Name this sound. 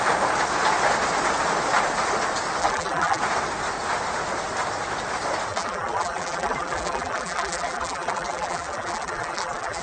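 rain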